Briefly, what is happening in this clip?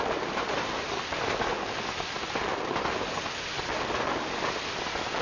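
Aerial fireworks going off.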